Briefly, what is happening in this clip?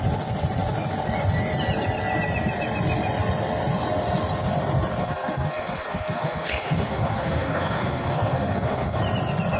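Insects chirring in a steady high trill, with a low rumble that comes and goes beneath it and a few faint short chirps.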